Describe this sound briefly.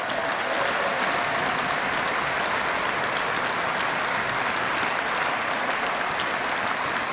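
A large hall audience applauding.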